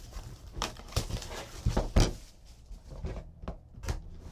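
Clear plastic shrink wrap crinkling and crackling in irregular bursts as it is peeled off a cardboard trading-card box, with a louder thump about two seconds in.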